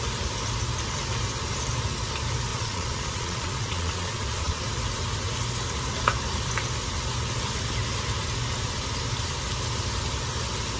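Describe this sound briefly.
Tortilla chips frying in hot oil in a skillet: a steady sizzle over a low hum, with a few short clicks as the pieces are turned with tongs.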